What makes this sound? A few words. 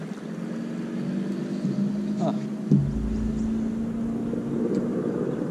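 fishing fight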